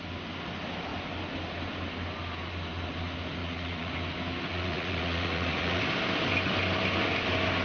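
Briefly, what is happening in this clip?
Diesel multiple unit pulling out of a station, its underfloor diesel engines running with a steady low hum.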